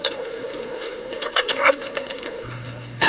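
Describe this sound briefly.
Flatmaster All-Fence aluminium track extrusion being slid by hand along its loosened brackets. A few light metallic clicks come first.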